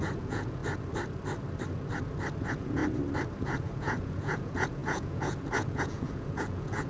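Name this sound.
marker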